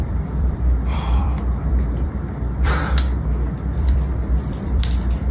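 A man's breathy exhales close to the microphone, a soft one about half a second in and a stronger sigh about two and a half seconds in, over a steady low hum, with a few faint clicks.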